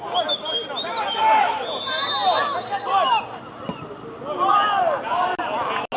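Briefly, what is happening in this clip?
Indistinct talk and chatter of men close to the microphone, with a murmur of other voices behind.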